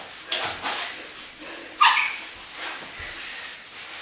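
Two grapplers breathing hard and grunting with effort as they roll, with bodies scuffing on the foam mats. The loudest sound is a short, sharp one about halfway through.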